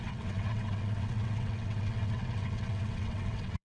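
Tractor engine running steadily under load while towing a heavy Agrimet disc harrow through field stubble, a constant drone. The sound cuts out for a split second near the end, then resumes.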